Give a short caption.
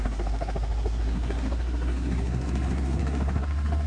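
Helicopter in flight heard from inside the cabin: a steady, loud low drone of engine and rotor.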